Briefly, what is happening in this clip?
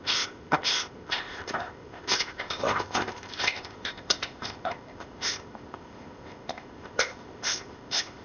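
Hand ratchet wrench clicking as it turns the mounting bolts of a steel tractor grill guard.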